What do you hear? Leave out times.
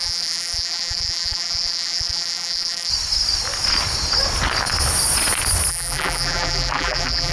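Night-time outdoor ambience of crickets chirring steadily.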